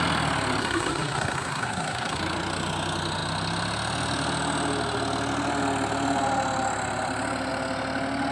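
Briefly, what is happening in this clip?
Farm tractor's diesel engine running steadily while pulling a rotary tiller through a flooded paddy.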